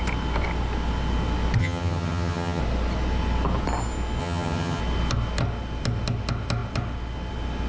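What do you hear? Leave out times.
Steel wrenches clicking and tapping against the collet nut and spindle of a CNC router as the nut is loosened and the bit is worked free.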